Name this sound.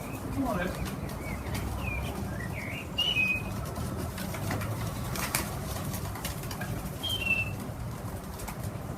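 bird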